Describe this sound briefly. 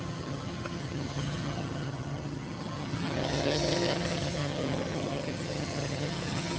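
Motorcycle engine revving up and falling back again and again.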